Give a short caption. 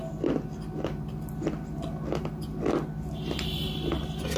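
Close-up chewing of a crunchy bhel-style snack of sev and peanuts: irregular sharp crunches and wet mouth sounds.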